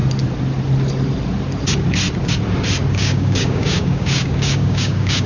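Small pump spray bottle misting in quick repeated squirts, about a dozen hisses at roughly three a second starting about one and a half seconds in, over a steady low hum.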